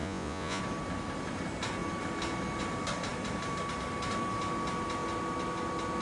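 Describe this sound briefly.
TCM horizontal hydraulic baler running with a steady mechanical hum.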